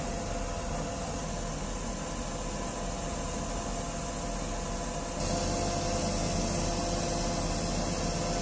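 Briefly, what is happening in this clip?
XCMG QY25K5A truck crane running steadily while its boom is raised and telescoped out: a constant mechanical hum with a few held tones.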